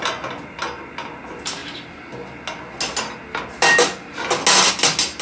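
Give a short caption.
IKEA Raskog cart's steel mesh basket clanking and rattling against the cart's metal uprights as it is fitted into place: a series of irregular sharp metal knocks.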